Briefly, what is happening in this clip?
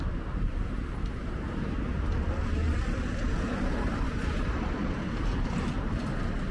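City street traffic noise: vehicles running on the road alongside, a steady low rumble.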